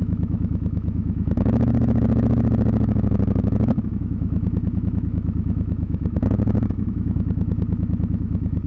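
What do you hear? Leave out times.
Triumph Scrambler 1200 XC's parallel-twin engine running at low revs under light throttle as the motorcycle rolls slowly.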